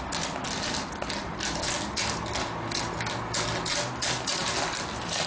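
Rapid, irregular clicking and tapping from a kitten batting a spring-mounted fur cat toy, the coiled wire spring rattling as it is knocked about.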